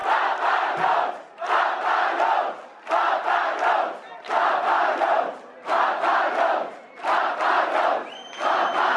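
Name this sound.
crowd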